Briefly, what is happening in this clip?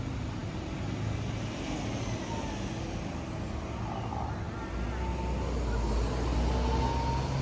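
City street traffic with cars going by.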